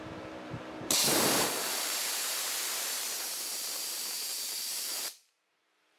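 Electric timed automatic drain valve on a pressurised air compressor tank opening about a second in: compressed air hisses loudly out of the drain, blowing water out of the tank, for about four seconds, then cuts off suddenly as the valve closes. A steady hum is heard before the blast.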